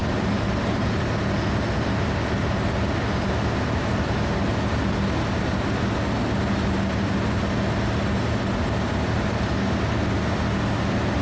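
Steady low mechanical hum of a running machine, even and unbroken, with a constant drone of street noise over it.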